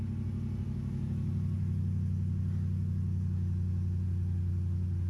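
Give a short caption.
Hellcat supercharged 6.2-litre Hemi V8 swapped into a 1991 Jeep Grand Wagoneer, breathing through a stainless exhaust.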